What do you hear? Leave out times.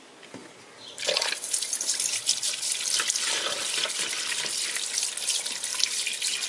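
Liquid poured from a plastic jug into a stainless steel bowl.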